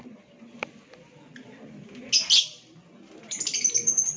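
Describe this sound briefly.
A flock of lovebirds chirping noisily.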